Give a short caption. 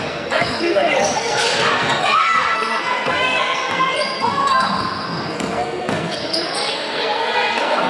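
A basketball bouncing on a hardwood gym floor during play, with voices calling out over it, echoing in a large gym.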